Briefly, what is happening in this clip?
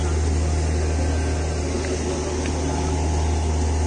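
Sewage treatment plant machinery (pumps and aerators) running with a steady, loud low hum, over the rush of churning water in the tanks.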